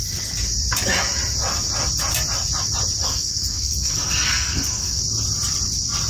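Steady, high-pitched trilling of crickets, with a few faint ticks.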